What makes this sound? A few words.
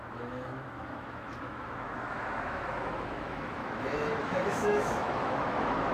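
traffic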